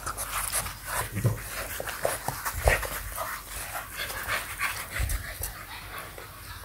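English bulldog puppy panting faintly in irregular breaths, with small scuffling sounds as the puppies play.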